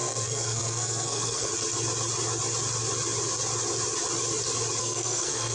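Chopped onions frying in oil in a kadai on a gas burner: a steady, quiet sizzle with a few faint crackles, and a light knock of the wooden spatula just after the start.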